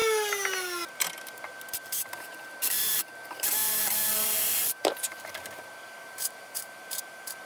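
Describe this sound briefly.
Bench grinder running steadily.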